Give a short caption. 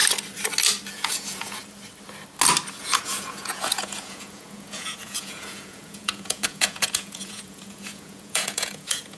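Clicks, clacks and rattles of the hinged sheet-metal case of an old DAIMON railway signal lamp as it is opened and handled.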